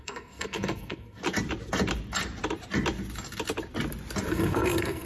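Irregular light clicks, taps and rustling of gloved hands working under an LS engine, holding the starter motor in place and starting its mounting bolt by hand.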